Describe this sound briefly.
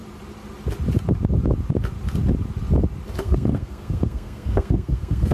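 Kitchen knife chopping spring onion stalks on a plastic cutting board.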